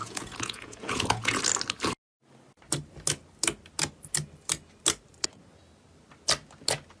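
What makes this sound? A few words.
slime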